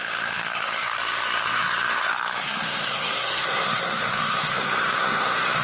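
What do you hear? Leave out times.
AEG electric drill running steadily under load, its masonry bit boring into a concrete block: a steady motor whine.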